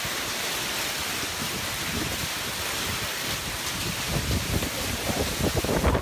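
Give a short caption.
Hailstorm with strong wind coming in through an open entrance doorway.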